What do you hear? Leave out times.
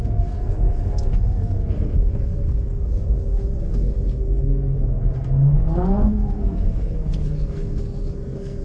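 Mazda RX-8's Renesis twin-rotor engine and the car's road rumble, heard onboard at track pace: a heavy low rumble with a steady hum.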